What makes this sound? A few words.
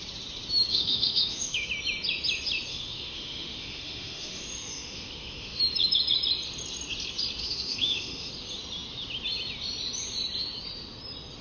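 birds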